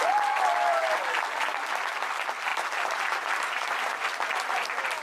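Audience applauding, dense clapping that keeps up steadily.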